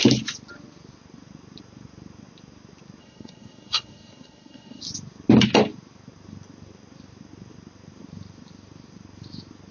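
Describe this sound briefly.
Hand-crafting sounds of scissors snipping ribbon, a hot glue gun being worked and fabric being handled and pressed. They come as about ten brief clicks and rustles spaced irregularly over a faint, steady low rumble.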